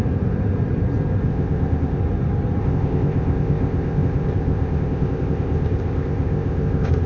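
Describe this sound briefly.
Cabin noise inside an Airbus A319 airliner on approach with flaps extended: a steady roar of jet engines and airflow, with a steady droning hum over it.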